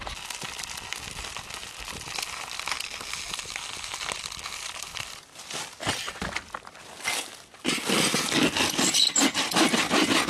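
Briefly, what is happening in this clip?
Hand saw cutting through an old weathered wooden board. It comes in three runs of quick back-and-forth strokes with short pauses between them; the first run is the longest.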